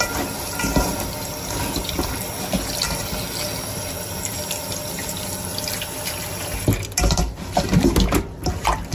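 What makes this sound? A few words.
water tap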